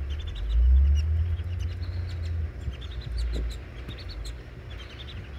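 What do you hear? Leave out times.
Small birds chirping over and over in short, high notes.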